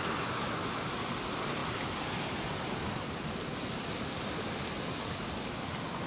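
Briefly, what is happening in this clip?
Steady wash of surf and wind noise, with a few faint taps as a sushi knife slices through salmon onto a cutting board.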